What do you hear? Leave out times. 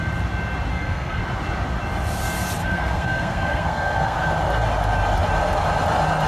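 Hi-rail pickup truck running along the railway track on its tyres and steel guide wheels, approaching and drawing level, growing steadily louder.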